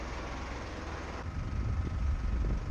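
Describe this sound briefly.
Tractor engine running under load, heard from inside the cab, with a steady low rumble and a whine that rises and falls in pitch as the tractor drives.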